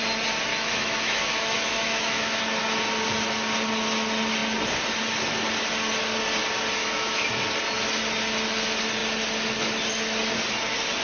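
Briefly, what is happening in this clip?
Automatic horizontal hydraulic carton baler running: a steady machine hum with several held tones over a constant rushing noise.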